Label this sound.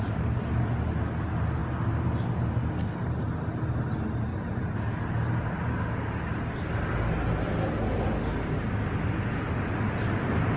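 background hum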